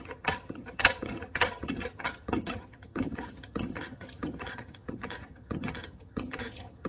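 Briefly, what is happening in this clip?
Hydraulic floor jack being pumped by its long handle to lift a car.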